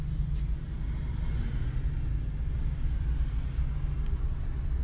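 Steady low rumble of idling vehicle engines in a traffic jam, heard from inside a pickup's cab.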